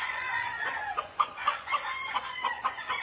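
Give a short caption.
Gamecocks (roosters) crowing over and over, with several birds calling in turn and overlapping, mixed with clucking.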